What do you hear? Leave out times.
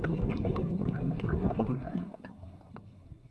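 Scuba diver breathing through a regulator underwater: about five loud gushes of exhaled bubbles, with a faint high hiss of inhaling between some of them.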